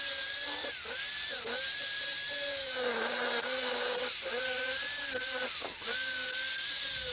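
Electric angle grinder with a buffing pad whining at high speed while polishing an aluminium crankcase cover. Its pitch sags briefly and recovers about four times as it is pressed onto the metal, and it cuts off just before the end.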